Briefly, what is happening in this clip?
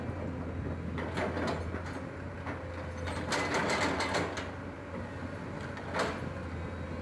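Crawler excavator's diesel engine running with a steady low drone as it digs and dumps rubble.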